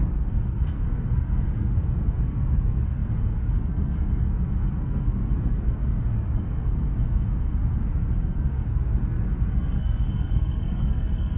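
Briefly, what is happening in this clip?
Steady low rumble of a shinkansen train.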